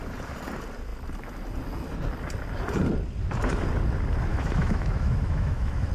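Mountain bike rolling down a dirt flow trail: wind buffeting the microphone over tyre noise, with rattles and clicks from the bike on bumps. A heavier jolt comes about two and a half seconds in, and the riding is louder after it.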